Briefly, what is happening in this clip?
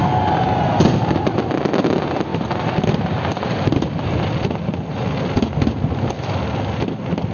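Fireworks display.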